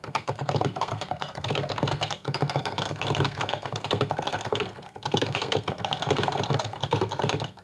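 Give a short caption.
Stock HHKB Professional 2 with 45 g Topre electrostatic capacitive (rubber dome and spring) switches being typed on quickly, a dense run of key presses with short breaks.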